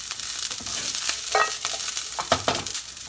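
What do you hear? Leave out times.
Garlic sprouts sizzling in hot oil in a nonstick frying pan as a wooden spatula stirs and tosses them. Scattered clicks and scrapes of the spatula on the pan.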